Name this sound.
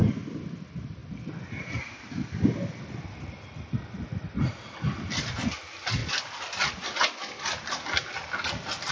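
plastic bag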